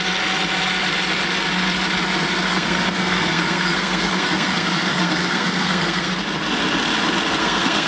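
Preethi mixer grinder running steadily with a constant hum, blending crushed Oreo biscuits and milk into a thick paste in its steel jar. It starts abruptly and cuts off shortly before the end.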